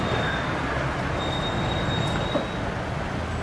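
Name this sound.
fire engine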